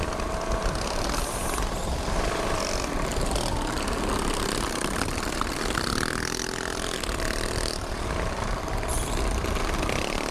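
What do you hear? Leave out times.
Mini bike engines running in a group ride through city traffic, with wind rushing over the microphone. The engines rev up and down a couple of times.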